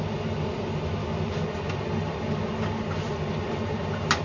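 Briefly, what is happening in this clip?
Steady low mechanical hum, with a few sharp knocks and short rustles from things being handled at a kitchen counter.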